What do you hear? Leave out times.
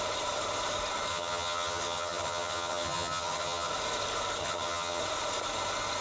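Steady hiss with a low hum and a few faint steady tones, heard through a camera submerged in a pond.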